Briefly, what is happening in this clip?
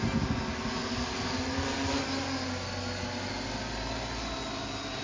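Tarot T810 hexacopter's brushless electric motors and propellers running in flight: a steady buzz of several tones with a thin high whine over it.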